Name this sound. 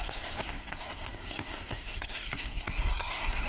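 knocking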